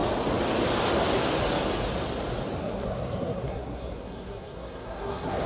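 Waves washing in: a rushing noise that swells about half a second in, eases, and builds again near the end.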